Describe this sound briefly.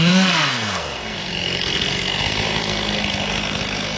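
Gasoline chainsaw running.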